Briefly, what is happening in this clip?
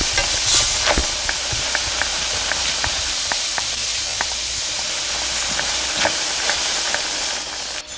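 Food sizzling in a wok over a gas wok burner, with a steady hiss and low rumble and frequent clicks and knocks of metal tongs and spatula scraping and tossing against the wok.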